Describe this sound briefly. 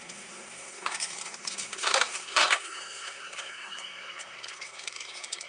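A few sharp clinks and knocks of kitchen dishes and utensils.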